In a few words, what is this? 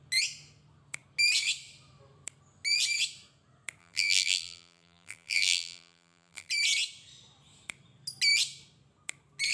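lovebird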